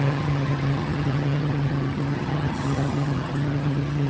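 Steady drone of nearby road traffic, with a constant low engine hum running underneath.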